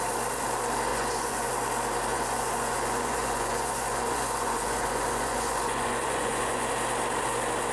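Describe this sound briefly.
Bench belt sander running steadily while a carved wooden lure body is held against the moving sanding belt, grinding the wood to round off and soften its shape. It is a loud, even motor hum under the hiss of the abrasive belt on wood.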